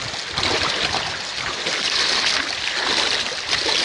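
Shallow rocky river running, with irregular splashes and sloshing from a person's legs wading through the water.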